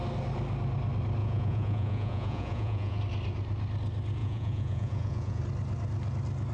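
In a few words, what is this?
passenger train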